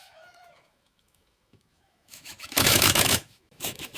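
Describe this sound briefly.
Cordless impact driver hammering screws into a pine board, in three bursts of rapid clatter.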